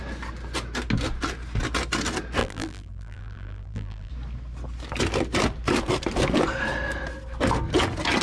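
Irregular clicks, knocks and rubbing from close-range handling as someone moves about among pipes and ductwork. They get busier and louder about five seconds in, over a low steady hum.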